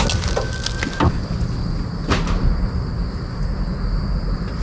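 A few short knocks as a large off-road tire and wheel are pulled off the hub's lug studs and set down, over a faint, steady, high insect drone.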